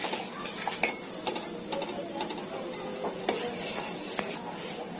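Metal spoon stirring sago pearls in milk in a stainless steel pot, with scattered clinks of the spoon against the pot.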